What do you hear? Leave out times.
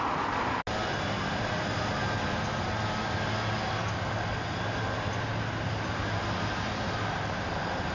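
A car passing on the street.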